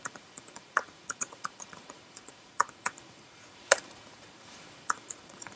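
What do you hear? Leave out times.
Typing on a computer keyboard: faint, irregular key clicks.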